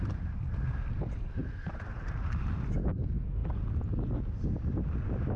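Wind rushing over the mountain biker's camera microphone, with the rumble of the tyres on the dirt trail and quick rattling clicks from the bike.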